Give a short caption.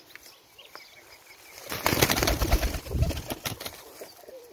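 Sporting pigeons flapping their wings among a tree's leafy branches.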